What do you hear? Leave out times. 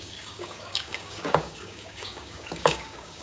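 Wet chewing and lip-smacking of people eating rice and curry with their hands: an irregular string of short smacks and clicks, some louder than others.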